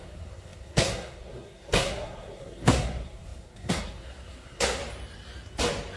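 Footsteps on a hard tiled floor and stairs, one sharp step about every second, each ringing briefly off the walls.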